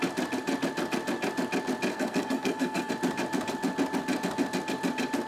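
Brother PE550D embroidery machine stitching a design: the needle goes up and down in a rapid, even rhythm over a steady motor whine.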